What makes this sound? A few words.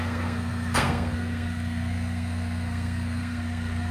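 diesel engine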